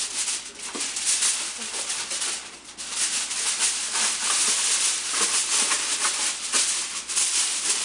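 Aluminium foil crinkling and rustling as a sheet of it is handled and spread out, an irregular run of crackles with sharper crinkles now and then.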